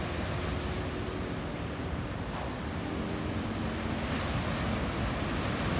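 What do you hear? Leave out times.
Ocean surf breaking and washing up onto a sandy beach.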